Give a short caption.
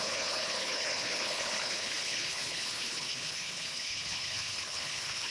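Water jet from a hose spraying onto a concrete floor and brick wall as a pen is hosed down: a steady hissing splash.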